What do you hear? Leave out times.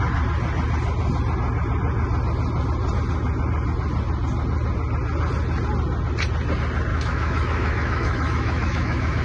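An engine running steadily at idle, a low even drone with no change in speed.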